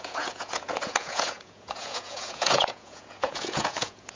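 Small cardboard box being handled and its inner tray slid out: irregular scraping and rustling of card with scattered light clicks.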